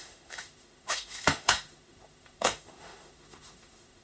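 Metal pellet gun tins clacking against each other and the table as they are handled and stacked: four sharp clacks between about one and three seconds in, with lighter rattling around them.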